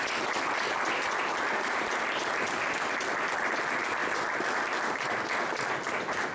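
Audience applauding: dense, loud clapping that starts abruptly and dies away near the end.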